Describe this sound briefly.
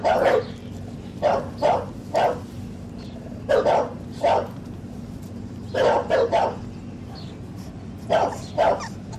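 English Bulldog puppy barking in short, sharp barks, grouped two to four at a time.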